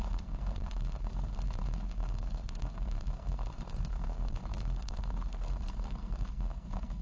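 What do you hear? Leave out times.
Steady low rumble of wind buffeting the microphone of a camera riding along a gravel fire trail, mixed with the crunch and rattle of tyres on the dirt.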